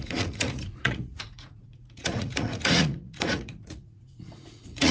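Cordless drill/driver tightening the screw on a metal cabinet wall-mounting bracket, with sharp clicks and knocks of the bit and bracket and a burst of driving of about a second midway.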